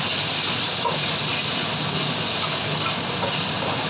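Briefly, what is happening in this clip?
Chopped bacon sizzling in a frying pan with a steady hiss, with a few short taps and scrapes of a plastic spatula against the pan as it is stirred.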